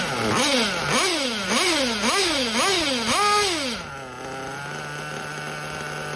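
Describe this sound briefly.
Kyosho KE21 .21 nitro two-stroke engine in an RC buggy running fast.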